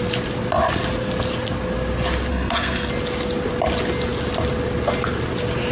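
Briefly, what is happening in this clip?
A utensil stirring and mixing seasoned raw beef, with a handful of short clinks and knocks against the dish over a steady faint hum.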